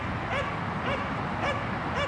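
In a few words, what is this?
dog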